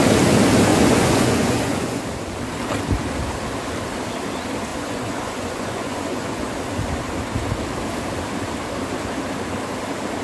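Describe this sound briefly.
Shallow rocky river running over and between boulders.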